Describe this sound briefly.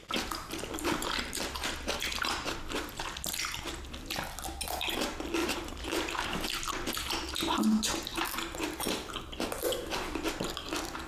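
Two people biting and chewing fresh grapes close to the microphone: a dense run of crisp bites through the skins and juicy chewing, with many quick irregular clicks.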